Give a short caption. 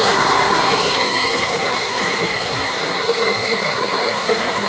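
Breville Barista Express's built-in conical burr grinder grinding an 18 g dose into the portafilter.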